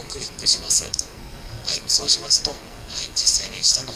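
A few short, sharp computer mouse clicks over faint, low murmuring speech.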